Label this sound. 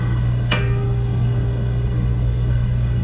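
glass and bowl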